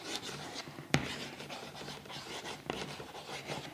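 Chalk writing on a chalkboard: faint scratching strokes, with a sharper tick about a second in.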